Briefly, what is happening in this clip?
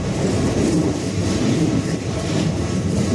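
Keikyu Main Line electric train passing close by. Its wheels clatter over the rail joints in a loose repeating rhythm over a steady rolling rumble.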